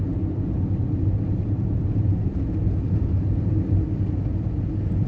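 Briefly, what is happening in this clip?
A road vehicle travelling at a steady speed: a continuous low rumble of engine and road noise.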